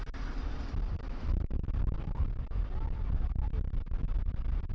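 Ride-on miniature train running along its track, a steady low rumble with wind buffeting the microphone and irregular small knocks.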